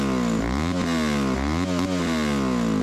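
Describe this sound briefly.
Bajaj Pulsar RS 200's single-cylinder engine revved in neutral through an aftermarket replica Akrapovic slip-on exhaust with its dB killer fitted: several quick throttle blips, the pitch climbing and falling each time.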